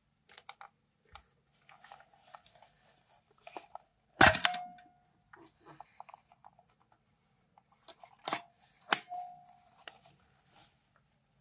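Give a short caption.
Fuji DL 95 compact film camera being handled and turned over: scattered clicks, knocks and rubbing.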